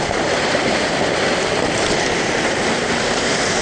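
Water of a partly frozen waterfall rushing steadily under the ice, with one short click just before halfway.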